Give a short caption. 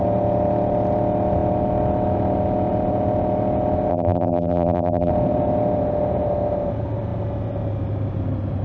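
Yamaha R1 inline-four sport bike engine heard from the rider's position, running steadily under way.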